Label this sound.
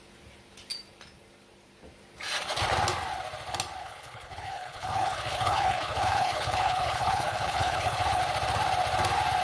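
scooter engine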